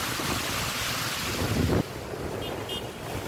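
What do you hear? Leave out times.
Road traffic in heavy rain as a Mercedes-Benz coach bus pulls away, with short vehicle horn toots at several points.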